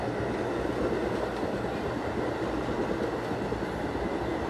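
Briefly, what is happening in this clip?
Amtrak Acela Express trainset passing through the station at speed.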